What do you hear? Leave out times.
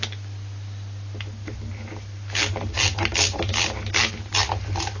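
A ratcheting screwdriver clicks as it drives the oil-pump mounting screws into a Husqvarna 44 chainsaw crankcase.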